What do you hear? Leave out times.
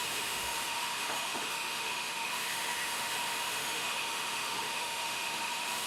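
Large vertical band saw running and ripping a log lengthwise into planks.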